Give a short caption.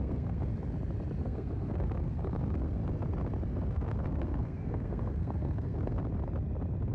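Loud wind buffeting the microphone of a phone held at the window of a car moving at road speed, over the car's steady road noise.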